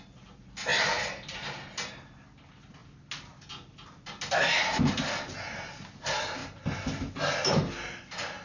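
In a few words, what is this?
breathing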